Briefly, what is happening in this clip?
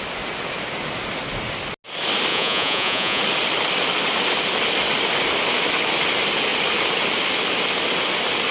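A steady rush of water, like heavy rain or a fast stream.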